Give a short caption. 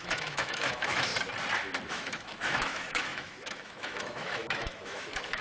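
Stiga Play Off table hockey game in play: rapid clicking and rattling of the metal control rods being pushed and spun, with louder clacks of the puck and plastic players against each other and the rink.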